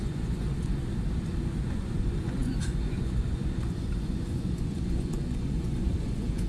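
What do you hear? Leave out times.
Airbus A320-200 cabin noise while the aircraft taxis: a steady low rumble from the idling engines and the rolling airframe, with a constant hum.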